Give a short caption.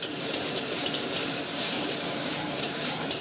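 Steady roar of a commercial gas wok burner at high flame.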